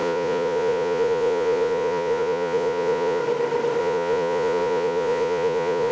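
Toshiba BTD 13R22 horizontal boring machine running with a steady whine over a mechanical hum, unchanging throughout.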